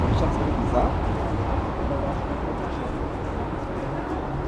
Berlin: Vermessungspunkt Friedelstraße / Maybachufer - Klangvermessung Kreuzkölln ::: 10.09.2011 ::: 01:59